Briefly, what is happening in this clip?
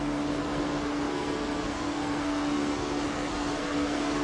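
Indoor airport terminal ambience: a steady mechanical hum with a continuous low tone, under faint background chatter of passing people.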